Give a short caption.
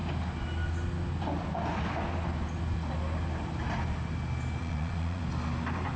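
Diesel engine of a Volvo tracked excavator running steadily as it works, with intermittent knocks and clattering of demolition debris being scooped and dumped into a dump truck.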